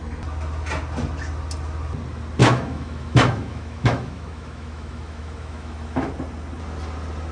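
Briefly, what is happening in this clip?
Kitchen prep noise.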